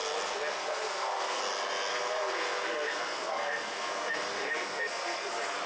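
A Mitchell A-10 flying-wing ultralight's engine running steadily in flight overhead, with people's voices talking over it.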